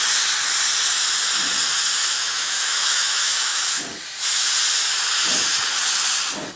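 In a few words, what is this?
steam locomotive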